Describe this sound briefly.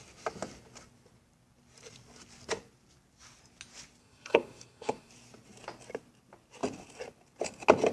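Irregular clicks, taps and scrapes of a tool prying metal spring clips off their tabs inside a Johnson 9.5 HP outboard's lower cowl.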